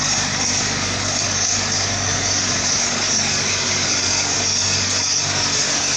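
Backhoe loader's diesel engine running steadily.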